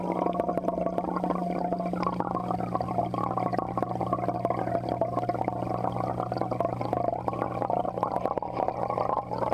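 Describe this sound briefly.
Aquarium water heard through a submerged waterproof camera's microphone: a steady low hum with gurgling water.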